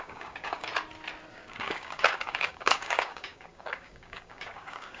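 Plastic crinkling and crackling as hands handle plastic, with scattered small clicks and knocks.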